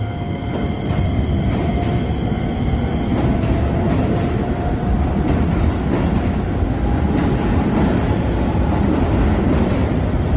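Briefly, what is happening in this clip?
Chiba New Town Railway 9800-series electric train pulling out of the station.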